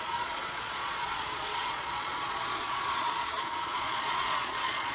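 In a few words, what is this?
model snowplough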